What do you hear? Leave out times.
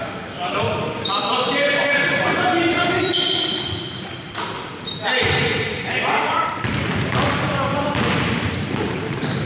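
Basketball being dribbled and bouncing on a hardwood gym floor during live play, with players' shouts and short high sneaker squeaks, all echoing in a large gym.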